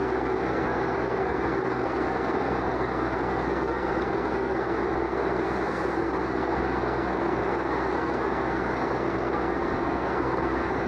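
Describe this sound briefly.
Steady, unchanging drone of a train's diesel engine running, with a constant hum.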